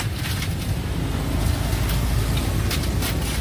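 Ice being scooped from a cooler into a plastic drink cup: a few short, sharp clatters over a steady low rumble.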